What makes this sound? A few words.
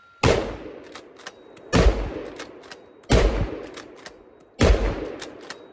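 shotgun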